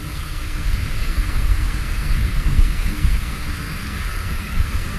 Nanjing Rd., Taitung - Construction noise
Construction noise, Binaural recordings, Zoom H4n+ Soundman OKM II ( SoundMap2014016 -20)